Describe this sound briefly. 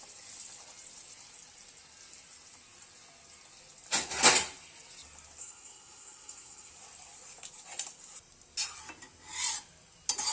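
Ladle stirring a thick brinjal curry in a nonstick kadai: about a dozen irregular scraping strokes against the pan.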